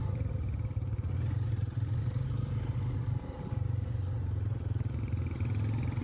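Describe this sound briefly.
Honda CB150F's single-cylinder engine running with a steady low note as the motorcycle is ridden through soft mud.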